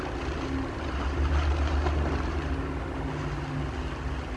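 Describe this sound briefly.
Plastic bubble wrap rustling and crinkling as it is handled.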